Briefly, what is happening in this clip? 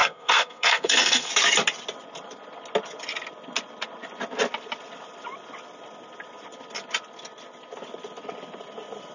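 Hand-cleaning noises in a kitchen: scattered light knocks, clicks and rubbing as cabinets and worktop are wiped and an aluminium stepladder is shifted and climbed.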